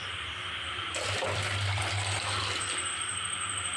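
Ghugni (dried-pea curry) being tipped out of a kadai into a steel bowl: a scraping, sliding rush of thick curry with metal clinks of pan against bowl. It starts about a second in and eases off after a couple of seconds.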